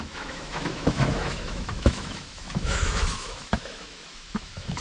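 Footsteps on a forest trail by someone carrying a canoe overhead on a portage, falling about once a second, with a heavy thump at the start.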